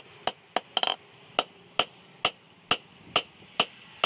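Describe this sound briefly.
Hand hammer forging a red-hot steel knife blade, cut from a bearing race, on an anvil.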